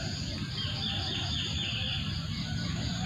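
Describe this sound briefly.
Morning birdsong.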